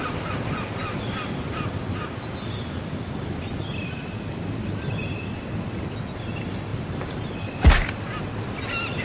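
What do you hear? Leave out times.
Beach ambience of waves washing in, with birds, likely gulls, calling in short repeated cries.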